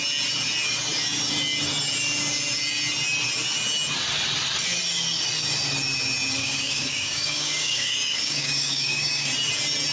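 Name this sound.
angle grinder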